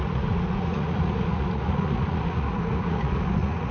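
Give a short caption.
Steady rush of wind and tyre noise on a camera mounted on a road bike riding at speed.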